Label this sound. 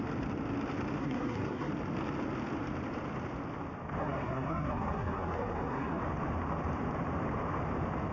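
vehicle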